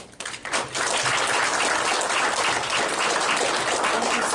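Audience applauding: a few separate claps swell into steady applause about a second in.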